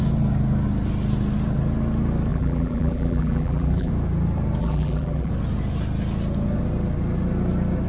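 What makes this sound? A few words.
ATV engine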